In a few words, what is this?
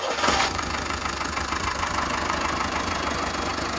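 van engine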